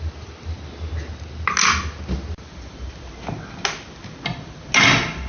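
Two sharp knocks about three seconds apart, the second louder, from handling the homemade scroll saw: cut pieces of copper-clad board being set down on its metal table and a hand at its control box.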